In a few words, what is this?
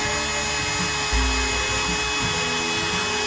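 router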